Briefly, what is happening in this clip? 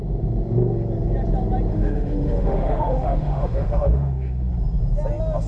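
Audi R8 engine running as the car drives slowly in traffic, its pitch rising and falling several times as it speeds up and eases off.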